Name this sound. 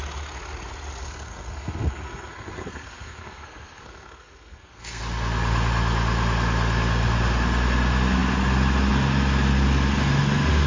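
diesel train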